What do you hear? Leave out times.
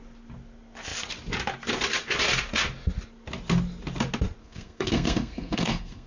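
Handling noise: irregular clicks, taps and plastic rustles as a trading card in a clear plastic holder is picked up and things are moved about on the desk.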